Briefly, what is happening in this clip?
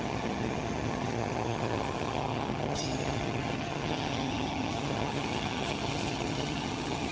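Diesel freight locomotive approaching.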